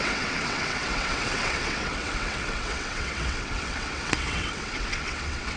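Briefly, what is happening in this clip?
Whitewater rushing and splashing around a sea kayak's bow as it surfs a tidal standing wave, picked up by a deck-mounted action camera, with low gusty rumbles on the microphone.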